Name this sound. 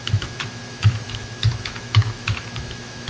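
keyboard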